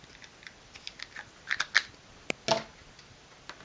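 Light clicks and scrapes of an integrated-circuit chip being handled and pressed into its socket on the computer's circuit board. A cluster of sharp little ticks comes between about one and three seconds in.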